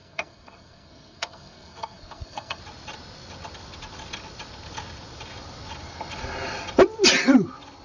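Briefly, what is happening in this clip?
Scattered metal knocks, clinks and rattles as a wheeled floor jack and tools are moved about.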